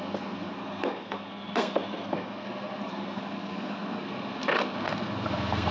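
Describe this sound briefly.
Steady background hum, with a few scattered light clicks and knocks of objects being handled.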